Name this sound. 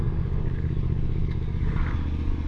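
motorcycle engine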